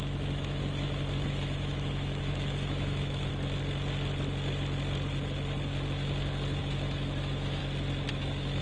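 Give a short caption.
Turbocharged KA24DE 2.4-litre four-cylinder engine in a Datsun 510, heard from inside the cabin, running under a haze of road noise.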